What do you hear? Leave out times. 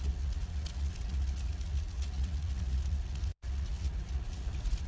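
Car driving on a wet road in the rain, heard from inside the cabin: a steady low rumble of engine and tyres with an even hiss of rain and spray.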